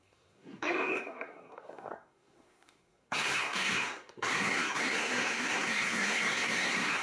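Electric stick blender with a mini chopper attachment whirring in three pulses, a short one about half a second in, another near the middle, then a longer run of about three seconds, as it blitzes coriander dressing to pulse in the Greek yoghurt.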